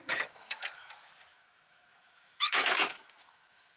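Gas lift strut's end fitting being worked onto the hood's ball stud: a few light clicks, then about two and a half seconds in a loud, half-second clatter as it snaps on.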